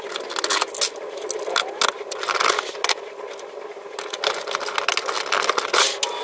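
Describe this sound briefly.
Metal parts of a Vespa clutch and gearbox clinking, tapping and scraping as they are handled on a workbench.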